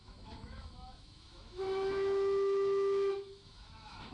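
A steam whistle blows one steady note for about a second and a half, over the hiss of steam escaping from the running 1868 PS Antrim steam engine that drives the slipway winch.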